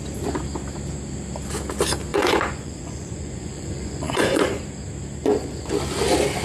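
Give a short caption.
A stainless steel saucepan being lifted off an induction cooktop and set back down, making a few sharp metallic knocks.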